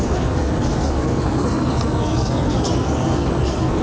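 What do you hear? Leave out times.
Birds chirping in scattered short, high calls over a steady low rumble of outdoor background noise.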